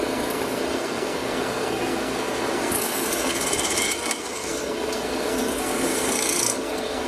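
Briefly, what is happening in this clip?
Benchtop drill press running, its bit cutting down through a wooden jig and the piston held in it, with a steady motor hum under a scraping cutting noise.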